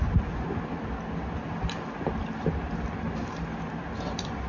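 Close-up chewing of a handful of rice and curry eaten by hand, with wet, squishy mouth sounds and a few short clicks, the sharpest about half a second in.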